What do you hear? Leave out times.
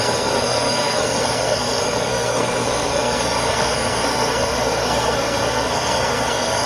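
Handheld gas torch burning with a steady rushing noise as it dries a clay lid turning on a pottery wheel, with a low steady hum from the running wheel.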